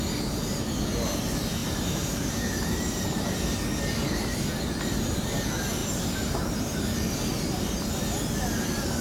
squeak og moving parts of the luggage belt. (sony d50)
Poland, 7 November